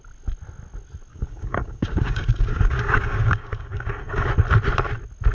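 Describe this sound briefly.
Stand-up paddle strokes through calm water: repeated dips and pulls with small splashes, drips and irregular knocks of the paddle, over a low rumble of wind on the microphone.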